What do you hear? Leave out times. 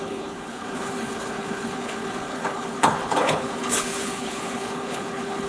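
A steady mechanical hum holding several fixed tones.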